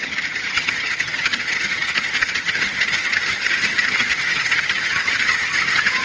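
Many runners' footsteps on an asphalt road, a quick irregular patter of shoe slaps over a steady high hiss.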